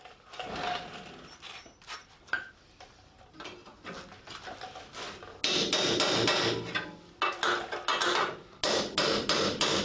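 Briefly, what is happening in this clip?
A hand hammer striking the rusty sheet-steel sill and floor of a 1958 Morris Minor body, knocking out rotten metal. The blows come in two long runs of rapid strikes.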